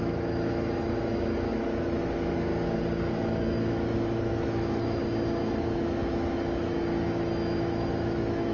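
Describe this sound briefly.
An R46 subway train standing in the station with its doors open, giving off a steady electrical hum of several held tones over a ventilation-like rush.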